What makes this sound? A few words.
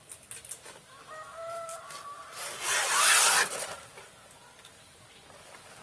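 banana leaves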